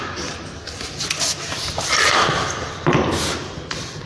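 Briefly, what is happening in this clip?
Handling noises from a hoverboard and its plugged-in charger.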